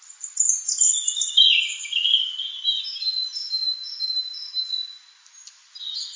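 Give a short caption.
Garden songbirds singing: bursts of quick trills and whistled phrases with pauses between, and a thin high note repeated in quick series.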